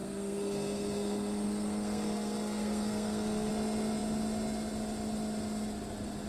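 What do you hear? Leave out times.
Motorcycle engine running at steady revs while riding, with road and wind noise.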